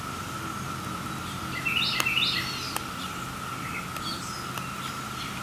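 Chorus of periodical cicadas, a steady even drone, with a few bird chirps about one and a half seconds in over a low background rumble.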